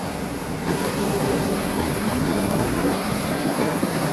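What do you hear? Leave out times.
Steady rushing of water pouring over rock cascades of a waterfall.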